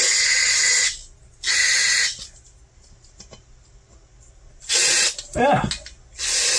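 Aerosol carburetor cleaner sprayed through a straw into the passages of an outboard motor's carburetor in four bursts. The first and last bursts last about a second or more, the middle two are shorter.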